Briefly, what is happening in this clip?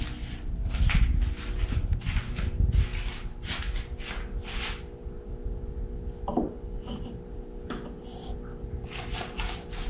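Short scrapes, rubs and light knocks of wooden blocks being picked up, turned over and set against a plywood hull.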